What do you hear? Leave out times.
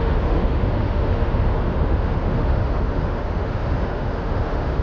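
Steady rushing noise of wind and water aboard a sailboat under way, heaviest in the low end, with no distinct tones or knocks.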